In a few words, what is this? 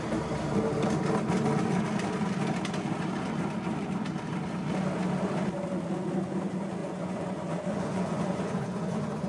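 potato peeler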